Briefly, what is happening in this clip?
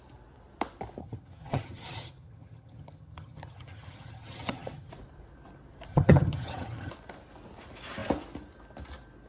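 Paper shopping bag and gift boxes being handled and set down on a tabletop: paper rustling and crinkling between irregular dull knocks.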